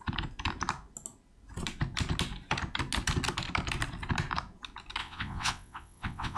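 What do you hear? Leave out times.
Typing on a computer keyboard.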